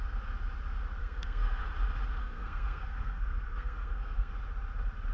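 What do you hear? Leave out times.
Motorcycle riding along at a steady pace: the engine runs evenly under a constant rush of wind rumbling over the microphone.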